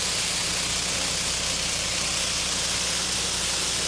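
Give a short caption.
Engine of a walk-behind mini combine harvester running steadily while it cuts and threshes wheat: an even mechanical hum with a steady hiss above it.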